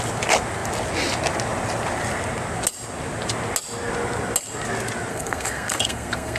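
An old spark plug being struck with a tool on asphalt to break its porcelain insulator: three sharp knocks a little under a second apart in the middle, with a few fainter taps before and after.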